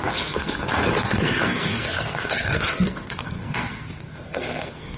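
Packaging of a dessert pie being worked open by hand: light rustling with several sharp clicks, one about a second in and a few more around three to four seconds in.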